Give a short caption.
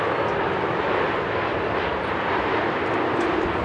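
Boeing 787-9 airliner's jet engines on a landing approach, a loud steady rush with a whine as it passes close by, easing off after touchdown.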